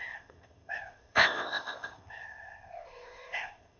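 Domestic cat giving two short bark-like calls about a second apart, then a longer meow whose pitch drops near the end. A short, loud breathy burst comes between them.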